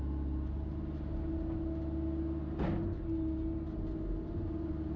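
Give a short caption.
Kobelco excavator's diesel engine running steadily under load, heard from inside the cab as the bucket digs a trench.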